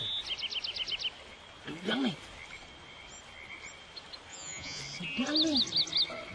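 Small animals calling among garden plants: rapid runs of high chirps repeating every few seconds over a faint steady high tone, with two short low calls that rise and fall, about one and a half and five seconds in.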